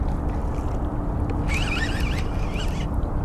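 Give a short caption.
Steady low rushing background noise.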